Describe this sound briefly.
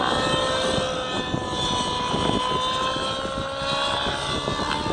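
Align T-Rex 700 Nitro RC helicopter in flight: its two-stroke glow engine and rotors give a steady, loud whine.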